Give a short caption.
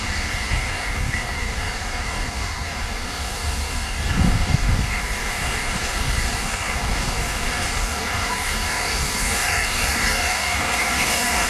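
Peppercorn A1 class steam locomotive Tornado drifting into a station at low speed, its steam hissing and growing steadily louder as it approaches.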